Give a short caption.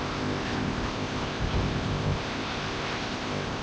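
Loud, steady roar of a large waterfall crashing into its plunge pool, an unbroken rush of water.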